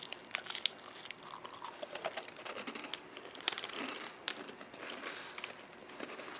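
Plastic candy wrapper crinkling and crackling as it is unwrapped close to the microphone, with irregular sharp crackles.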